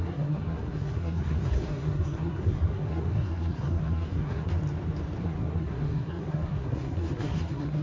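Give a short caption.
Steady low rumble inside a Schindler 7000 high-rise elevator car travelling upward at high speed.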